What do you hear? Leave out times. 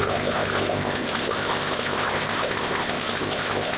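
Aquarium water trickling and bubbling steadily, the running water of a tank's filter and aeration.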